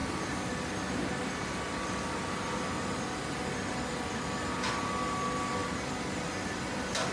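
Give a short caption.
Automatic horizontal hydraulic baler running: a steady machine hum, with a few sharp clanks and a higher whine that comes and goes.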